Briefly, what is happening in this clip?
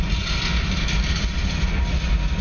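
Freight cars of a mixed freight train rolling past close by, with a steady low rumble.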